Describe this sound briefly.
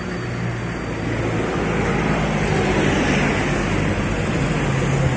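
Road traffic.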